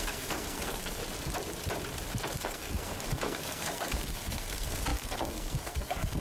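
Hail and heavy rain pelting an asphalt road and grass verge: a steady hiss of rain dotted with many sharp, irregular hailstone impacts, over a low rumble.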